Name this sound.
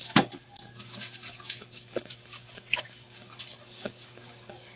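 dog bathing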